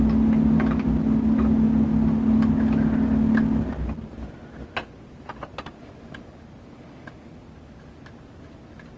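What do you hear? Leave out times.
Irregular small metallic clicks and ticks of a hex key turning the screw that fastens a Magpul MOE pistol grip to an AR-15 lower receiver.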